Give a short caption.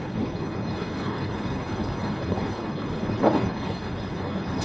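VIRM double-deck electric train running along the track, heard from the driver's cab: steady running noise with a few light clicks.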